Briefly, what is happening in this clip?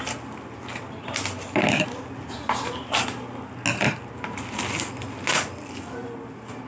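A cardboard box of Sante Barley being handled and opened by hand: irregular clicks, taps and crackles of cardboard and its wrapping.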